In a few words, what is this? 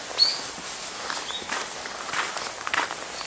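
footsteps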